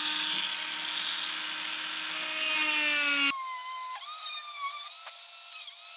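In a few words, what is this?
rotary tool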